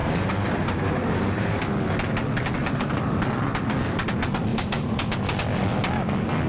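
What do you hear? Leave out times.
Motorcycles with loud exhausts revving under a dense, steady rumble.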